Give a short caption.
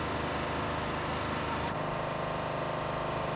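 Small engine running steadily at a constant speed, a continuous hum with several held tones.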